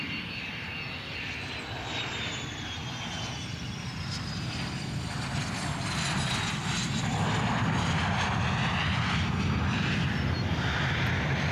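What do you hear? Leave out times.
Twin Honeywell TFE731 turbofans of an Israel Aircraft Industries Astra SPX business jet landing: a steady engine whine that grows louder as the jet comes in and touches down, with high whistling tones gliding down as it passes.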